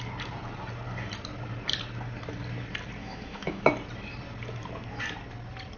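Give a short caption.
Close-up mouth sounds of eating cow's-foot gulai (kikil): wet chewing, sucking and lip smacks in scattered short clicks.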